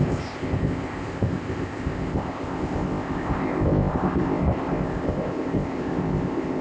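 Distant jet engines of Blue Angels F/A-18s on the runway, a steady low rumble, mixed with wind buffeting the microphone.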